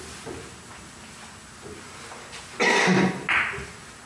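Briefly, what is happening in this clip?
A three-cushion carom billiards shot.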